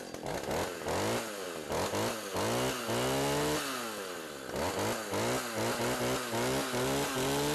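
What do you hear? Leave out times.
A 41cc two-stroke chainsaw running, its throttle blipped up and down again and again.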